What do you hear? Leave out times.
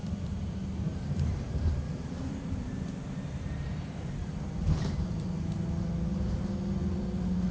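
2018 Blue Bird Vision school bus heard from inside the cabin while driving off: a steady low engine drone with a faint whine that rises as it picks up speed.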